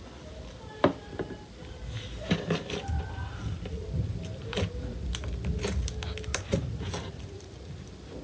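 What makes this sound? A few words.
slime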